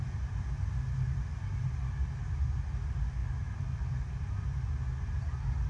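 Pumped water rushing over the riding surface of an artificial stationary-wave surf machine: a steady low rumble with no breaks.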